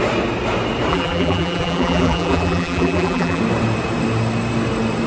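New York City Subway F train slowing to a stop at an underground platform, the rolling noise of its wheels on the track settling into a steady low hum from the standing cars about two seconds in.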